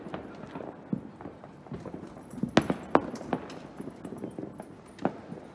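Distant fireworks and firecrackers popping in an irregular scatter, with a few sharper cracks about two and a half seconds in and two more near the end.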